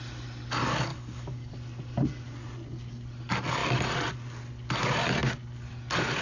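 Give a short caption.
Targhee wool brushing and scraping against the fine wire carding cloth of a hand-crank Brother Drum Carder Standard, in a series of short, irregular swishes.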